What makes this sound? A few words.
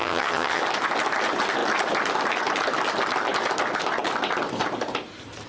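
applause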